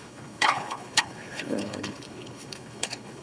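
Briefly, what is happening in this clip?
Scattered clicks and light knocks from a Pitney Bowes W650 printer's stepper-motor controller board being handled and turned over.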